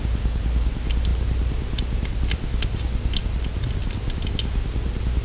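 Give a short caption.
Sparse small metallic clicks and taps of a Ruger Vaquero single-action revolver's steel parts as the grip frame is worked back onto the frame by hand.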